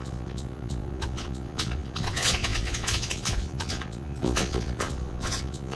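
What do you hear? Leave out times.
Irregular light clicks and rustles of hands handling laptop RAM sticks and their anti-static bags, with a few sharper clicks.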